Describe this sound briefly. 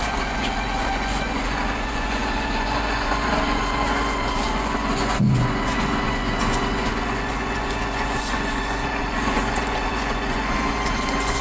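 A steady drone made of a few held tones.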